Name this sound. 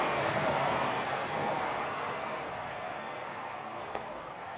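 vehicle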